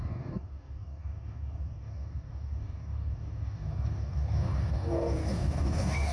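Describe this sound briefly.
A Metra bilevel commuter train passing, its diesel locomotive's low engine hum and the rattle of the cars fading as the train pulls away.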